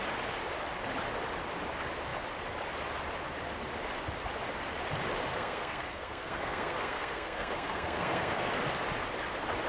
waves, wind, some bird sounds. warm winter day.
recorded with H2n, 2CH, handheld
Svealand, Sverige, 19 January 2020